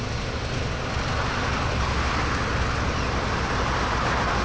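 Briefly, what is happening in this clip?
Diesel locomotive engine running as the locomotive moves along the yard tracks.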